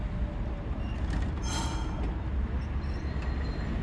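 RVR-6 tram running along street track with a steady low rumble of wheels and running gear. About two seconds in there is a brief high squeal.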